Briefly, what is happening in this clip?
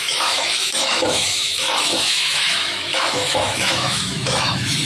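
A utensil stirring a thick semolina and khoa mixture in a kadhai, scraping and knocking against the pan in short irregular strokes, over a steady faint sizzle.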